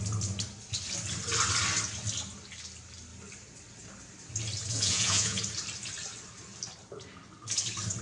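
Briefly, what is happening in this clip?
Kitchen tap running in three bursts onto grapes in a plastic bowl in a steel sink, with a low hum under the water each time it runs.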